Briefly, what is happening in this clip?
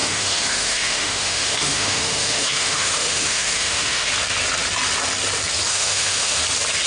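Meat kebab skewers deep-frying in hot oil in a large kazan: a faint, steady sizzle with scattered small pops.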